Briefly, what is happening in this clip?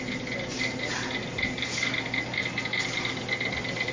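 Steady low hum of a supermarket's refrigerated meat display case.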